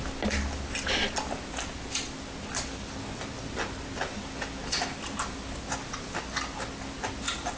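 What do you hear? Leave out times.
Close-up eating sounds: small clicks of chopsticks and chewing.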